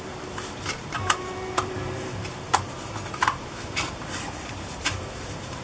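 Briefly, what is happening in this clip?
Hard plastic petal-shaped lens hood handled in the hands, giving irregular light clicks and taps of plastic.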